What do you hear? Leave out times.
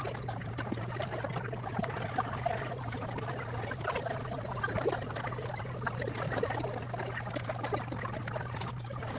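Sped-up tabletop handling noise: a fast jumble of small clicks and rustles from laser-cut wooden kit parts being fitted together, over a steady low hum, with a few sharper ticks.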